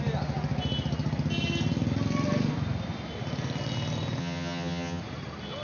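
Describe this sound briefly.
Busy street noise: a crowd of people talking and moving.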